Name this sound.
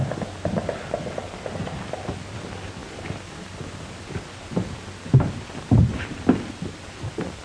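horse hooves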